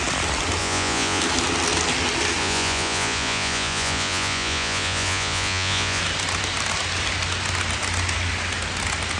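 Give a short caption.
HO scale model freight train, led by two Dash 8-40CM model diesels, rolling past on the track: a steady rattling hiss of metal wheels on rail with a low motor hum.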